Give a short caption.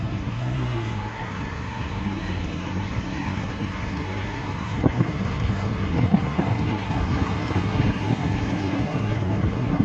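Hero Xtreme 160R motorcycle's single-cylinder engine running steadily while riding, under a constant rush of road noise.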